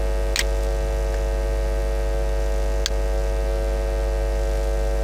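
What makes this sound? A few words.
mains hum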